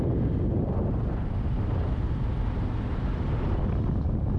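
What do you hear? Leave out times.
Wind buffeting the microphone and road noise from a moving two-wheeler, a steady heavy rumble with the engine running underneath.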